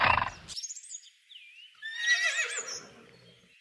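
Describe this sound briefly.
Birds chirping and singing in a farmyard ambience.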